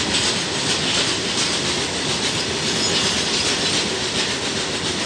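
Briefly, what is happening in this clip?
A long freight train of loaded open wagons rolls past at speed, a steady rumble and clatter of wheels on the rails.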